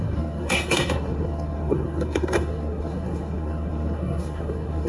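Metal broom-handle tube sections clinking and clicking as they are fitted together and twisted by hand: a handful of light metallic clicks in the first three seconds, one ringing briefly, over a steady low hum.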